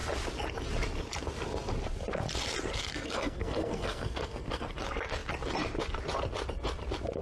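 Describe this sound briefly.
Close-miked eating of braised sheep head: wet chewing and crunching, many small sharp clicks.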